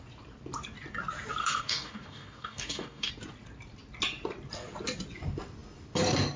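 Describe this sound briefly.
Eating sounds close to the microphone: chewing and sipping hot-pot broth from a bowl with a spoon, small wet clicks and slurps throughout.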